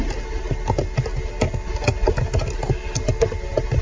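Typing on a computer keyboard: an irregular run of keystroke clicks as text is entered into a field.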